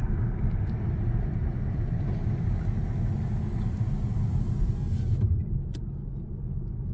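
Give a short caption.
Car cabin rumble and road noise from the tyres while driving a narrow road.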